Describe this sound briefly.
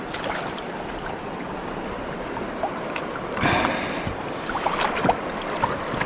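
A swollen, fast-flowing river rushes steadily past a kayak.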